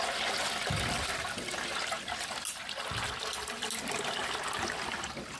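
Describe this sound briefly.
Fresh coconut water pouring in a steady stream through cheesecloth into a pot, splashing as it is strained.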